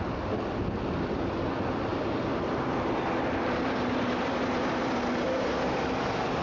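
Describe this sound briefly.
Wind rushing over an action camera's microphone on a moving bicycle, mixed with road traffic from cars and trucks passing in the next lane.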